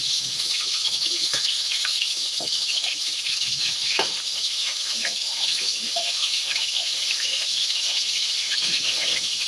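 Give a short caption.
Chicken pieces deep-frying in hot oil in an aluminium kadai: a steady, bright sizzle with a few sharp pops and clicks.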